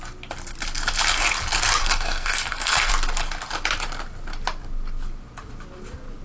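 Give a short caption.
Foil trading-card pack wrappers crinkling and tearing open by hand, with cards handled in between.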